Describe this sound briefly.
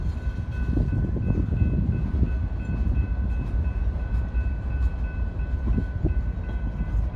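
Freight train of open-top hopper cars rolling past.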